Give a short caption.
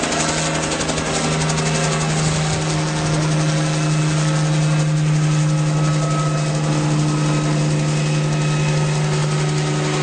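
Small helicopter flying low overhead.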